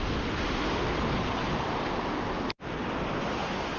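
Surf washing and breaking in the shallows, with wind rumbling on the microphone; the sound drops out for an instant nearly three seconds in.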